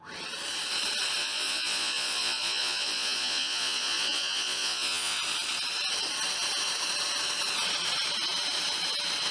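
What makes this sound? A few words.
motor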